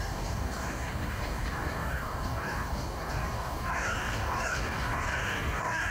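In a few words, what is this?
crow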